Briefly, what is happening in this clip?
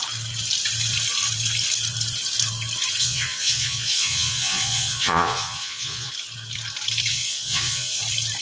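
Kitchen tap running steadily onto a peeled vegetable as it is rinsed in the sink.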